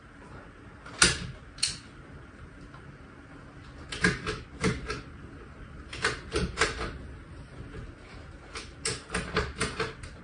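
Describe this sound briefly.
Caulking gun clicking as its trigger is squeezed in short runs of strokes, sharp clicks singly and in clusters with pauses between.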